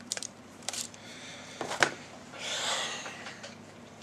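Light plastic clicks and knocks of K'NEX rods and connectors being handled, with a sharper click about two seconds in. A short breathy exhale follows just after.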